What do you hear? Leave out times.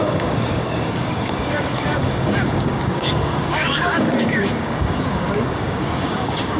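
Scattered shouts and calls from soccer players and spectators on the field, too distant to make out, over a steady outdoor background with a few faint knocks.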